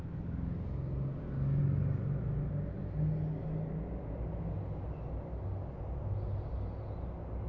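A low, steady rumble of background noise, swelling slightly about two seconds in and again shortly after.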